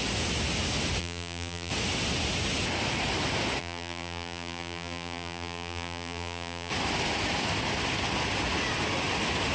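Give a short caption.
Steady rushing of a waterfall's falling water, a continuous even roar.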